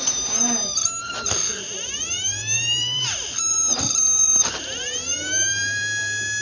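Hard drive's brushless DC spindle motor whining as it spins the platter up, the pitch rising and then levelling off. The whine falls away steeply about a third of the way in, and a second spin-up follows, with a few sharp clicks in between.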